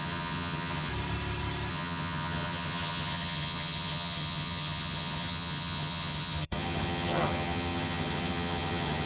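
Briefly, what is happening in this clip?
CNC milling machine (a converted TM20LV, a G0704/BM20 clone) with its spindle running while a small end mill cuts billet aluminium: a steady machine whine with cutting noise.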